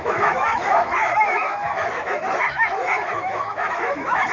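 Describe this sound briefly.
A team of harnessed sled dogs on a gangline yipping, barking and whining together in one continuous, overlapping chorus with no let-up: the excited clamour of dogs hooked up and eager to pull.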